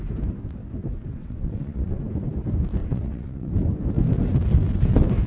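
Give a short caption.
Wind buffeting the microphone: a low rumble that rises and falls with the gusts.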